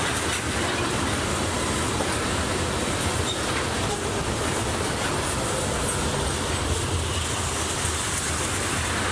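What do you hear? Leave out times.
Freight train of tank cars rolling past at speed: a steady rumble of steel wheels on rail with scattered clacks. A faint high wheel squeal comes and goes.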